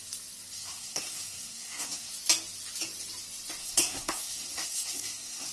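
Sliced onions, garlic and green chillies sizzling in hot oil in a non-stick kadhai, the garlic being browned, while a steel ladle stirs and scrapes through them. The ladle knocks against the pan every so often, most sharply about two and three and a half seconds in.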